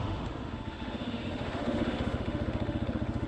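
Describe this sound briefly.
2018 KTM 500 EXC-F's single-cylinder four-stroke engine running under load, its pitch rising and falling with the throttle.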